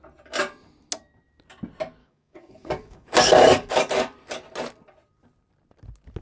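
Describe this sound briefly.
Cordless drill/driver running in short bursts to back out the screws holding the spark electrode in an RV furnace burner.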